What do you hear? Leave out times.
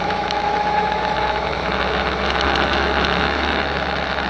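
Rental go-kart engine running under throttle, heard from the kart itself, its pitch rising and falling with speed through the corners.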